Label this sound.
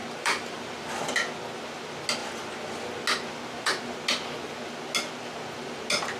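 utensil on bowl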